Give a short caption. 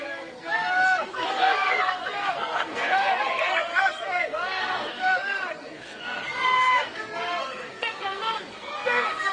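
Many voices shouting and cheering over one another, with high calls overlapping, rising and dipping in loudness: spectators and players yelling at a soccer match.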